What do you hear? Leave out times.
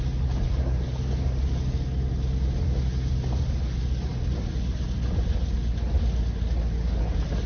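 A car driving slowly along a wet, puddled lane: steady low engine and road rumble with tyre noise.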